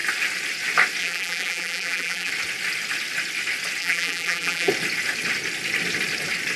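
Rice paper wraps with mushroom filling deep-frying in hot oil: a steady sizzle and crackle, with two light knocks, about a second in and near five seconds.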